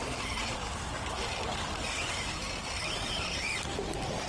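Wind buffeting the microphone as a steady low rumble, with small waves washing and lapping over shoreline rocks.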